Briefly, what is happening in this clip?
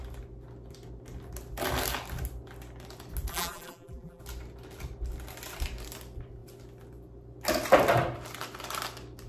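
A clear plastic icing bag crinkling and rustling as it is handled, among scattered light taps and clicks.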